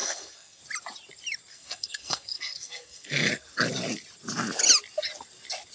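A puppy and an otter play-fighting: five short dog vocal bursts, one near the start and four in the second half, with high, thin squeaks and chirps between them.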